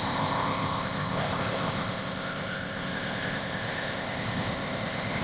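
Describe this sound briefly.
Bell Huey helicopter's turbine engine and main rotor running on the ground during start-up: a whine climbs steadily in pitch as the engine and rotor come up to speed.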